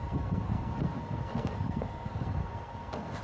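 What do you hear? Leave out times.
Front-loading garbage truck's engine idling steadily, with a steady high whine over it. Recyclables are tipped into the steel carry can on its forks, so bottles, cans and tubs clatter and knock against the can.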